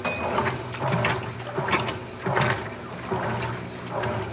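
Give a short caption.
GE top-load washing machine agitating a load: the agitator churns clothes back and forth in the water.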